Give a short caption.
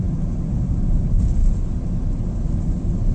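Steady low road and engine rumble heard inside a car's cabin while it cruises along an expressway.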